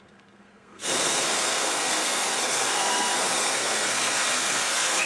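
Concept Smoke Screen security fog generator firing: a loud hiss of fog jetting out starts suddenly about half a second in and runs on steadily, with a brief dip near the end.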